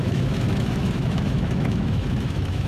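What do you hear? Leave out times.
Car driving through a rainstorm on flooded road, heard from inside the cabin: a steady rumble of engine and tyres.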